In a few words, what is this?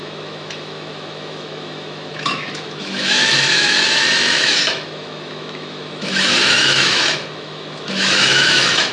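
sewing machine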